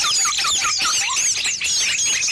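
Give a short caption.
Dense, loud chorus of many small songbirds chirping and twittering at once, a mixed bird-lure recording.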